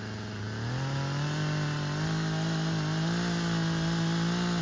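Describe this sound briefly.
Husqvarna chainsaw running, revved up and let back down to idle several times, with its pitch rising and falling.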